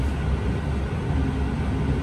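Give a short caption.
An RER A commuter train stands at a station platform, heard from inside the car: a steady low rumble from its running equipment, with a few short sharp clicks scattered through it.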